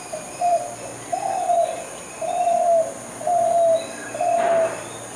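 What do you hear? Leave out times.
A dove cooing.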